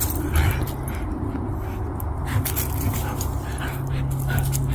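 A husky and another dog playing together, giving faint soft whimpers among small scattered scuffling sounds, over a steady low hum.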